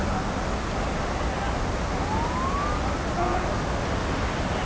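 Steady hiss and faint outdoor field ambience on an old camcorder recording. About two seconds in, one faint tone rises in pitch for under a second, and a faint click comes near the end.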